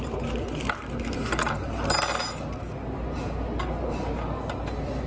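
Scattered light clinks and knocks of cutlery and dishes against a steady restaurant background hum, with one brighter ringing clink a little past one and a half seconds in.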